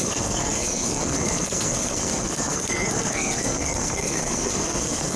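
Forest ambience: a steady high insect drone, with a few short bird chirps from about halfway through.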